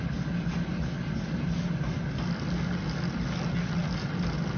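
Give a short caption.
Grinding wheel running with a steady low drone, while a forged steel hammer head is pressed against it on and off, grinding with a rasping hiss as it throws sparks.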